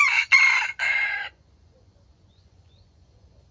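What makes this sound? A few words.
rooster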